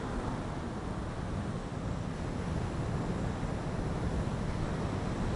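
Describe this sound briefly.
Turnigy 3900kv brushless electric motor and propeller of a Zagi flying wing, heard from the onboard camera, whining at a steady pitch over rushing wind noise.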